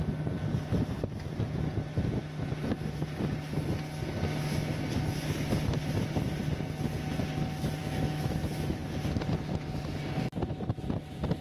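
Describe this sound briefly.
Motorboat engine running steadily at cruising speed, a constant low drone, with wind buffeting the microphone.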